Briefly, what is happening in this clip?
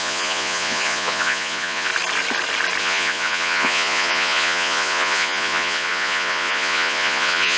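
Woodcocks wrapped in pork fat sizzling as they are browned in hot sunflower oil in an aluminium kazan over a wood fire.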